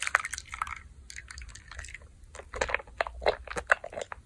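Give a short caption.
Hands squeezing and kneading thick Pears soap lather over a bowl of soapy water: wet squishing with a fine crackle of popping bubbles, coming in bouts.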